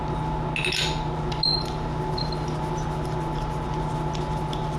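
Handling noise from a Dye DSR paintball marker's parts being fitted back together: a quick cluster of rattling clicks about a second in, then a sharp metallic tap with a short ring, followed by quieter handling over a steady room hum.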